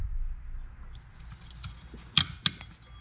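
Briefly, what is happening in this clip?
Small screwdriver prying a steel snap ring out of the groove in a 200-4R transmission's direct clutch drum: scattered metal-on-metal clicks and clinks.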